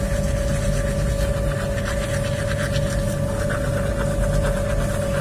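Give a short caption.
Toothbrush scrubbing teeth in uneven spells, over a steady hum.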